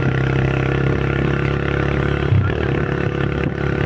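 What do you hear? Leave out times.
A motor vehicle's engine running steadily at cruising pace.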